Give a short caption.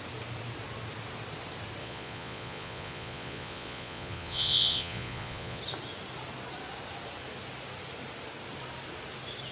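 A bird calling.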